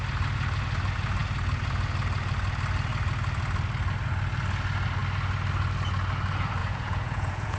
recorded june 30th, 2008.
project: "hasenbrot - a private sound diary"
Ruppichteroth, Germany